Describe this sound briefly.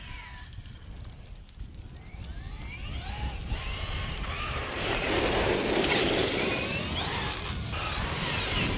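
Traxxas XRT 8S brushless RC truck driving on asphalt in repeated throttle bursts: its motor and drivetrain whine rises and falls in pitch several times, with tyre noise on the pavement.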